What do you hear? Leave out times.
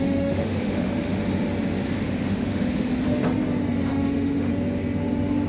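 SANY hydraulic excavator's diesel engine running steadily as its bucket digs into earth and rock.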